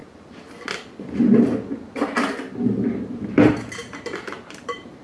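Plastic measuring spoons clacking against each other and a ceramic bowl, with rustling of a paper sugar bag as sugar is scooped out. A sharp clack about three and a half seconds in is the loudest sound.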